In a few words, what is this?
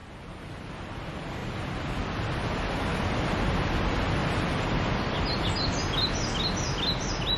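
birds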